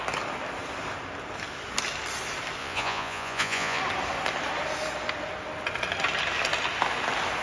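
Ice hockey practice: skate blades scraping the ice, with a few sharp cracks of sticks striking pucks.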